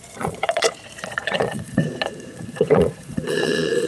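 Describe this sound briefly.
Fanta soda poured from a plastic bottle into a glass jar over ice.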